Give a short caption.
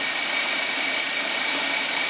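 Table saw running continuously while a 2x softwood board is ripped lengthwise in repeated passes. The saw's whine sags and recovers several times as the blade takes each cut.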